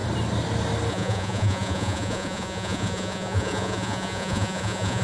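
Large Komatsu crawler bulldozer working: its diesel engine runs steadily under load while the blade pushes broken rock, with a dense, even mix of engine, track and rock noise.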